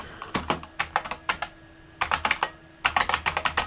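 Computer keyboard being typed on: quick keystroke clicks in three short runs, with brief pauses between them.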